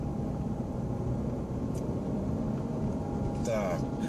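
Steady low rumble of a car's engine and tyres heard inside the cabin while driving, with a faint click about halfway through. A man's voice starts briefly near the end.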